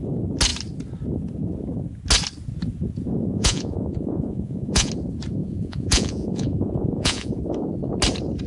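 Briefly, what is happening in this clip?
Suppressed 9 mm pistol shots through a Huntertown Arms Guardian 9 suppressor.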